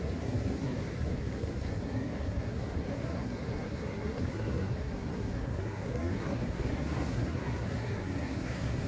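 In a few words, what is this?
ocean waves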